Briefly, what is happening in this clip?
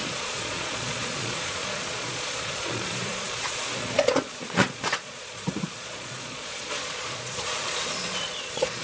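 Leafy greens sizzling in a hot steel wok as they are stir-fried, a steady hiss broken now and then by sharp clacks and scrapes of the spatula against the metal.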